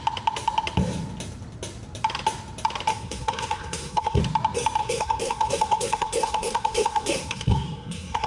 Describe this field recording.
Street artist drummers in Central Park near the bandstand. Recorded with a Sound devices Mix Pre 3 and 2 Beyer lavaliers.